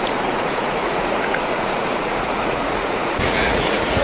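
Shallow stream running over rocks and gravel, a steady rushing hiss. A low rumble joins it a little past three seconds in.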